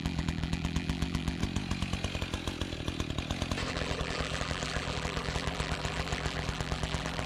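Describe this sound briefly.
Chainsaw on an Alaskan-style chainsaw mill idling with a rapid, even putter.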